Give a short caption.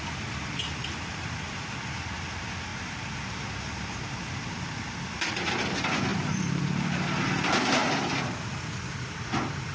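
Street traffic and running engines, with scattered metal clinks and knocks from tow chains being handled on the steel bed of a flatbed tow truck.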